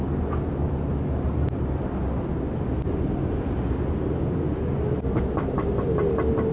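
Steady low rumble of vehicle traffic, with a faint wavering tone a little past five and a half seconds in.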